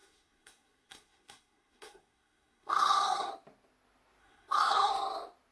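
Carrion crow giving two loud, harsh caws about two seconds apart, the fuss of a pet crow agitated by a metal tumbler held up to it. A few short sharp ticks come in the first two seconds.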